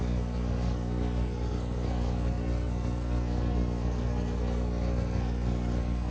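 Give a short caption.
A steady low hum made of many even tones, strongest in the bass, with a hiss above it. It stays the same level throughout, with no knocks or changes.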